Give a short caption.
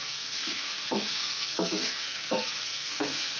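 Sliced potatoes and green beans sizzling in oil in a nonstick pan while being stirred with a wooden spatula.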